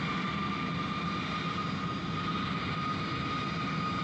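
Jet airliner's engines running as it taxis: a steady rushing hum with a thin, high whine held over it.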